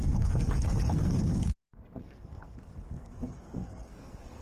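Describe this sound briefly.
Wind noise on the microphone and water splashing as a kayak is paddled with a double-bladed paddle.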